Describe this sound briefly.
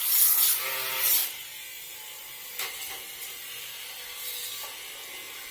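Small DC motor of a homemade soda-can boat whirring steadily as it drives its propeller through bathtub water.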